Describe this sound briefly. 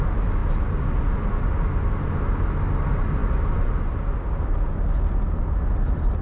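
A car driving along a paved road.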